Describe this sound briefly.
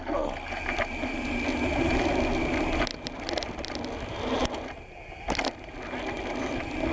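A mountain bike's knobby front tyre rolling fast down a dirt trail.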